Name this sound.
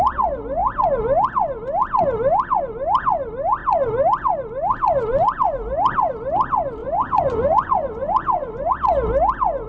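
ambulance siren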